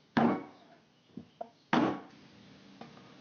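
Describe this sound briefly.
Cleaver chopping fresh red chilies on a wooden cutting board.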